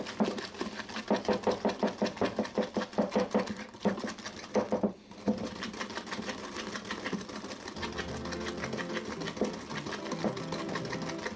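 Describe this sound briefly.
Wire balloon whisk beating egg yolks and sugar in a ceramic bowl: a fast, even clatter of the wires striking the bowl.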